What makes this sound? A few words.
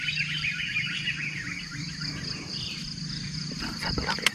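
air rifle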